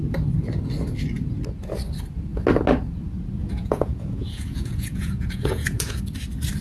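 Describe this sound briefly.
Small wooden puzzle pieces being handled and fitted together: a run of light clicks and taps.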